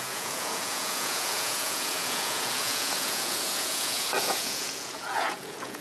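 Potatoes and butter sizzling loudly on a hot iron griddle plate, a steady steaming hiss that dies down about five seconds in.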